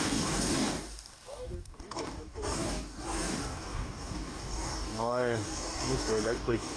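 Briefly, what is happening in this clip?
Arrma Kraton 8S RC truck driving over gravel, heard from on board.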